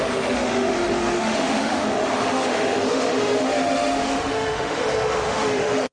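NASCAR Nationwide Series stock cars' V8 engines running at racing speed as a pack goes round the road course: a steady din of several engines at once, their notes overlapping and shifting. The sound cuts out for a split second near the end.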